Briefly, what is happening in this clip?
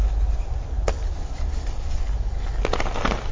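Reformed gym chalk being crushed and crumbled: scattered short crunches and snaps.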